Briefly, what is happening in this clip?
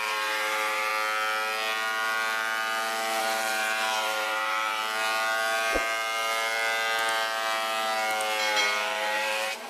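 Fujiyama PP9012 12-inch bench planer (thicknesser), its 1650-watt brushed motor and cutter head running with a loud, high whine while planing a board, the pitch wavering slightly under load.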